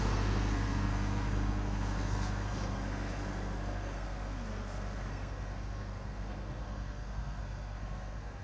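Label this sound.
engine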